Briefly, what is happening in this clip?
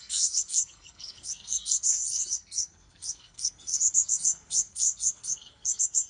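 Cage finches chirping: soft, scattered high chirps over a low steady hum.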